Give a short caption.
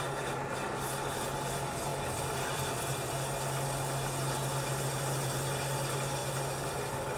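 Metal lathe running, turning a steel shaft as the cutting tool peels off chips: a steady mechanical drone with a low hum.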